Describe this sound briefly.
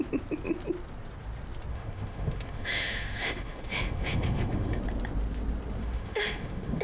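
A woman giggling while being tickled with a feather.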